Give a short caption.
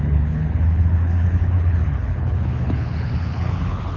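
Road traffic: several cars pass by one after another, each swelling and fading, over a steady low rumble.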